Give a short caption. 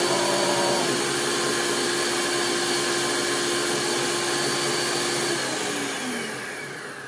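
Countertop blender running steadily, blending a thick mixture, with a steady motor whine.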